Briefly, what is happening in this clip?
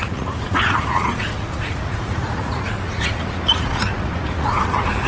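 Two Border terriers playing rough together, with irregular short bursts of dog noises. A steady low hum runs underneath.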